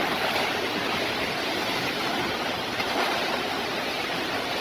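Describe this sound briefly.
Steady rush and splash of rainwater running across a flooded pavement and street.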